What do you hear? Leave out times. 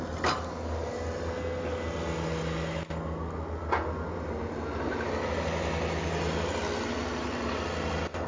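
Diesel engine of a hydraulic crawler excavator running steadily under load while it digs soil, with occasional sharp metallic clanks from the bucket and tracks.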